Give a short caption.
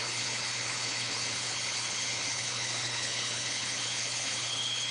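Portable table saw running steadily while a hickory floorboard is fed through it for a 10-degree bevel rip.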